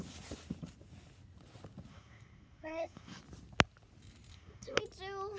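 A child's voice making two short wordless sounds, one about two and a half seconds in and one near the end, with two sharp clicks in the quiet between them.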